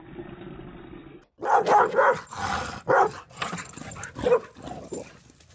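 Dog growling low for about two seconds, then a quick run of loud barks and yips for about four seconds before it fades.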